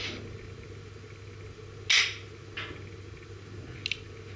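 A single sharp click from a revolver about two seconds in, the loudest sound, dying away quickly. A few faint short rustles come before and after it.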